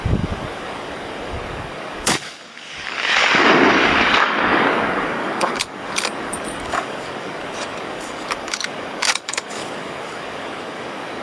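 A single .308 Howa 1500 rifle shot cracks about two seconds in, followed by a rushing echo that swells and fades over the next few seconds. A few sharp clicks come after it.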